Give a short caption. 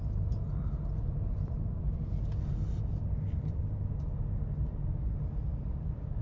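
Steady low rumble inside the carriage of an Avanti West Coast Pendolino electric train running along a station platform as it pulls in to stop.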